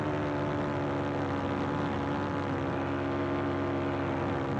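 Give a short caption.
Paramotor engine and propeller running steadily in flight, a loud even drone.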